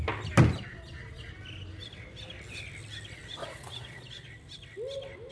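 Mini BMX wheels knocking onto and off a low wooden box, two sharp hits, the second the louder, followed by a bird chirping in a quick regular series. The sound cuts off shortly before the end.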